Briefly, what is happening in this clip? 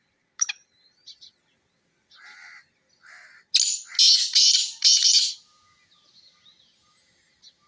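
Black francolin calling: two loud, harsh phrases of about five quick strokes each.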